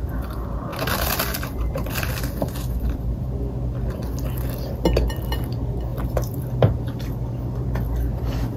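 A slice of toast set down on a glass plate and handled, with crisp rustling of the bread and a few sharp taps on the glass, loudest at two clicks in the middle.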